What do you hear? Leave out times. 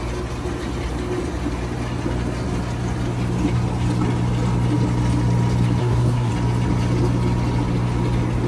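Reef aquarium's pumps and circulating water running: a steady low hum under a continuous rushing, trickling water noise.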